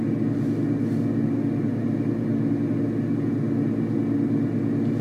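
A steady low hum with faint hiss, unchanging throughout: the room's background noise, from something like a fan, heater or electrical hum.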